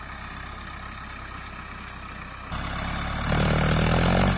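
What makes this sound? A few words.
tractor engine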